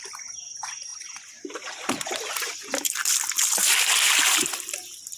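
Water splashing and trickling as a woven bamboo fishing basket with fish in it is handled in shallow pond water, water running off the basket. The splashing starts after a couple of seconds and is loudest near the middle.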